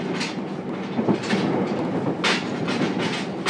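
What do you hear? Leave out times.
Running sound heard inside the motor car of a JR Kyushu 303 series electric train at speed: a steady rumble and hum, broken by a series of sharp, irregularly spaced wheel clacks over rail joints.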